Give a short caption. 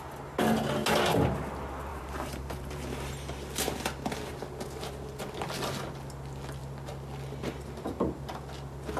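Aluminum loading ramp clanking against an aluminum hitch-mounted cargo carrier as it is fitted and set in place.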